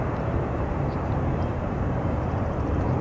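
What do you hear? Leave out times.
Jet airliner engines rumbling across the airfield. The sound fades out.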